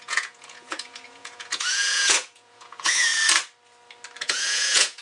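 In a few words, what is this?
power drill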